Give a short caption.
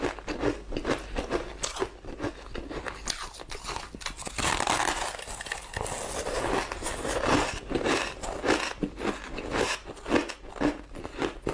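A person biting into and chewing a block of frozen, dyed ice with a grainy texture: dense, irregular crunching and crackling, with a few louder bites.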